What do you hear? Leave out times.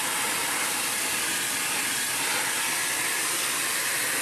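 Pressure washer jet spraying water onto the fins of a ceiling-cassette air conditioner's evaporator coil, a loud steady hiss of spray, while the moss-clogged coil is washed.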